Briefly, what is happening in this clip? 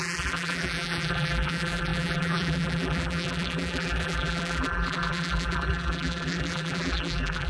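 A vehicle passing by.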